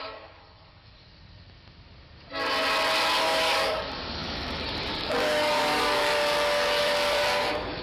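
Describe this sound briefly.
Norfolk Southern AC44C6M diesel locomotive's air horn sounding a series of long blasts as it approaches and passes, the first one softer.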